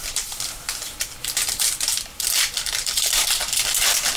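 Foil trading-card pack wrapper crinkling and crackling as it is torn open by hand. The crackling comes as an irregular run, with louder bursts about halfway through and again near the end.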